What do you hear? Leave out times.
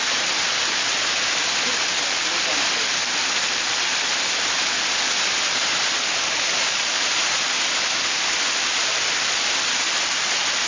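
Small waterfall splashing over rocks.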